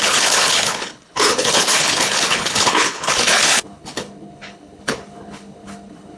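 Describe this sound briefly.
Laundry being handled at a front-loading washing machine over a steady low hum.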